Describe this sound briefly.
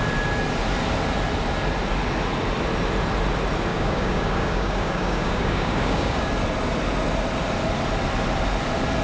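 Steady drone of running machinery in a ship's machinery room: a constant low hum with a few faint, steady whining tones above it.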